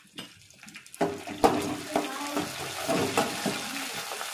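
Tempering of mustard seeds, chana dal, garlic, curry leaves and dried red chillies sizzling in hot oil in an aluminium kadai. From about a second in it is stirred with a metal slotted spoon, whose strokes scrape the pan over the steady sizzle.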